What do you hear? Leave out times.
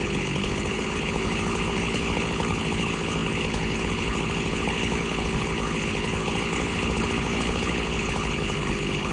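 Husqvarna 365 Special chainsaw's freshly rebuilt two-stroke engine idling steadily with no one touching the throttle.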